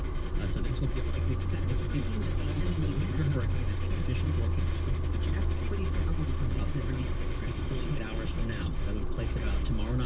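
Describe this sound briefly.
Radio news speech running throughout over a steady low drone.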